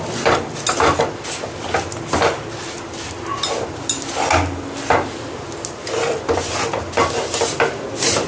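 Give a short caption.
Wooden spatula stirring a thick mixture of chopped dry fruits and sugar syrup in a stainless steel kadhai, with irregular scrapes and knocks against the pan.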